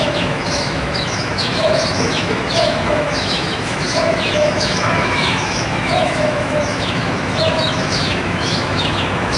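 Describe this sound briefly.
Small birds chirping and twittering throughout.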